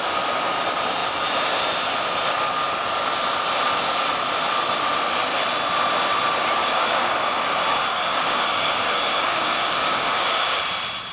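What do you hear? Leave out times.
Light turbine helicopter of the Bell 206 JetRanger type running on the ground: a steady turbine whine over a dense rush of engine and rotor noise.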